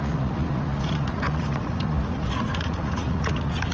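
A few faint clicks and taps of a plastic take-up spool being seated in a Mamiya RB67 film back, over a steady low background hum.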